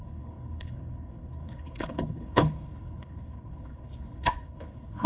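Several sharp clicks and knocks as PEX-A pipe, slit lengthwise with a utility knife, is cut and worked off the barbs of a brass tee fitting, with the knife and fitting handled. The loudest knocks come about two and a half seconds in and near the end.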